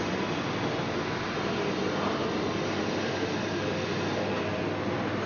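Steady low-pitched background noise with no distinct events.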